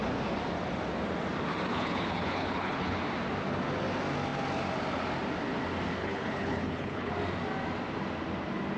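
Steady city street noise of passing road traffic.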